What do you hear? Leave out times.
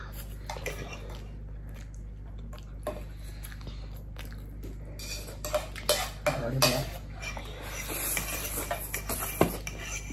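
A fork and a spoon clinking and scraping against plates during a meal, in scattered runs of short clicks, with one louder knock late on.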